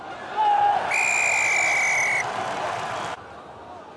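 Referee's whistle blown in one long, steady blast about a second in, signalling the try, over crowd cheering that swells just before it. The crowd noise cuts off suddenly a little past three seconds.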